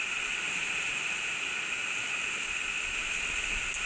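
Steady hiss of sea waves washing over a rocky shore, with wind buffeting the microphone near the end and a short click just before it ends.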